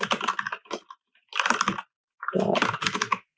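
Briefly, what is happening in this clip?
Typing on a computer keyboard in short bursts of rapid keystrokes, with brief pauses between the bursts.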